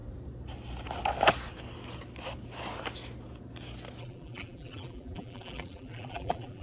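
Paperback picture book's pages being flipped and handled: soft, irregular paper rustling with one sharper crisp snap about a second in.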